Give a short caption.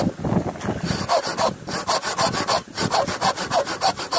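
Japanese ryoba pull saw cutting into a timber post in quick, repeated strokes, a steady rasp of the teeth through the wood.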